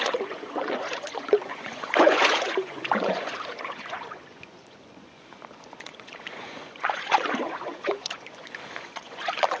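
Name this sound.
kayak paddle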